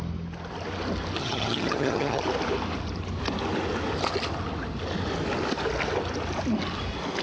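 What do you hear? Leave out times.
Lake water lapping and splashing against shore rocks, with wind buffeting the microphone and scattered small clicks.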